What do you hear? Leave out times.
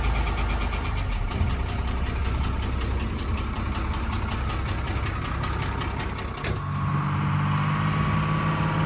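GMC Toroflow 478 cubic-inch V6 naturally aspirated diesel running, just brought back to life after sitting for years on 10-year-old fuel.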